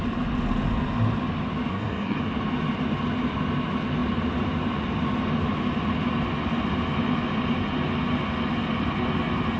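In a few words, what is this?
furnace inducer motor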